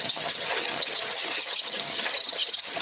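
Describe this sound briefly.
Heavy rain, with runoff from a plastic sheet pouring and splashing into a full bucket of water.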